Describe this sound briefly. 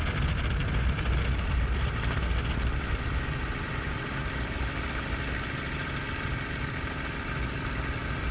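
Helicopter engine and rotor running steadily in flight, heard from inside the open-door cabin.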